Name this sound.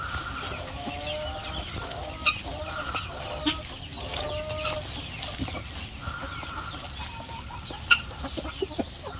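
poultry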